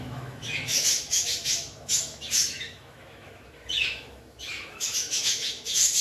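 Small plastic toy spoon scraping and stirring inside a plastic toy pot: a run of short, irregular scrapes, some in quick clusters, with a brief pause midway.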